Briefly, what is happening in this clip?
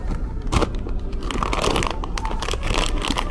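Plastic film wrapper on a pack of sponges crinkling as it is picked up, handled and put back on the shelf.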